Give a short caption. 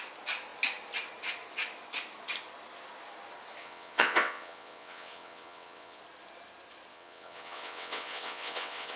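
Chicken pieces simmering in lemon sauce in a stainless steel pan.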